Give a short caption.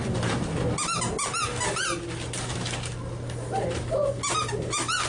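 Rubber squeaky toy squeezed in two quick runs.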